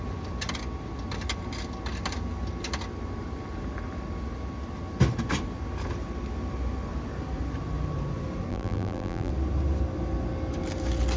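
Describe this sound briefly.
Frozen-food vending machine being operated under a steady low outdoor rumble and faint hum.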